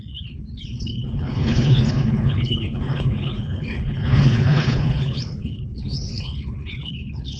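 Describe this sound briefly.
Small birds chirping repeatedly with short high calls over a steady low outdoor background.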